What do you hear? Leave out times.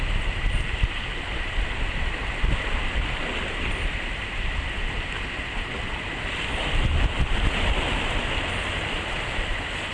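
Wind buffeting the microphone in uneven gusts over the steady wash of sea surf on rocks.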